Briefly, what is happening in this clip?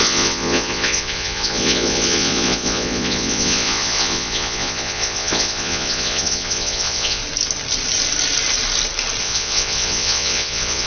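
Batter-coated potato slices deep-frying in hot oil in a kadai.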